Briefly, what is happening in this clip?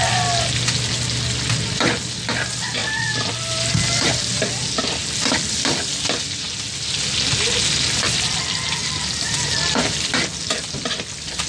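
Chopped aromatics sizzling in hot rendered pork fat in a steel wok, stirred with a metal spatula that scrapes and clinks against the pan many times.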